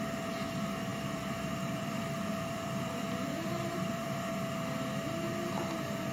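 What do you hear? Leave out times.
Canister vacuum cleaner running steadily, its motor giving a constant whine over a rushing hum as the nozzle is pushed back and forth over carpet.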